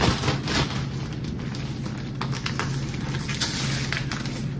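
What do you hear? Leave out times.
A plastic zip-top bag crinkling and rustling as dry chicken batter mix is dumped into it from its paper bag, with scattered crackles.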